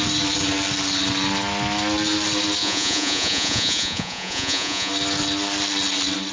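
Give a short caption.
Homemade electric grass trimmer, a DC 775 motor run at 24 volts spinning a steel-plate blade, cutting through grass and weeds. Its steady high whine carries the hiss and rattle of grass being cut.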